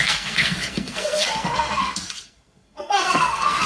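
Laughter, with a silent break of about half a second near the middle.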